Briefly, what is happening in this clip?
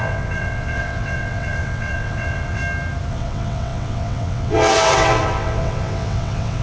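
CSX freight locomotive horn sounding a series of blasts for a grade crossing.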